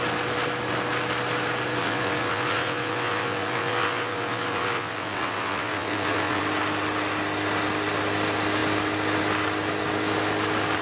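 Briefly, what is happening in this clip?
Vehicle engine running at road speed, heard from on board, with steady tyre and wind noise.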